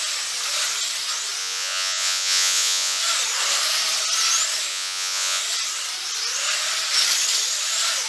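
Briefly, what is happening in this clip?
1/24-scale GTP slot cars racing.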